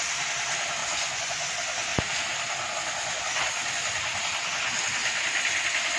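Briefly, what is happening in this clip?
Portable high-pressure washer pump running with its water jet spraying, a steady hiss.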